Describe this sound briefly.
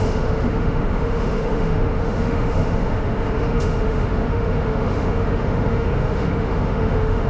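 Deutz-Fahr 8280 TTV tractor's six-cylinder engine heard from inside the cab while driving at about 9 mph, held down near 1000 rpm by the automatic transmission mode for fuel economy.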